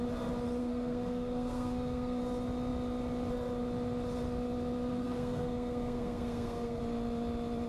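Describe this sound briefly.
Kawasaki ZX-25R's 249 cc inline-four engine running through an SC-Project titanium exhaust at highway cruising speed, a steady high-pitched drone with wind rush.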